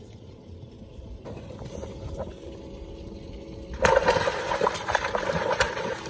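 A hooked redfish thrashing and splashing at the water's surface. The splashing starts suddenly about three and a half seconds in, lasts a couple of seconds, then dies away.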